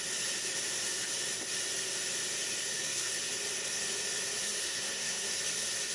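Bathroom sink tap running steadily into the basin as a constant hiss while a face is washed in it.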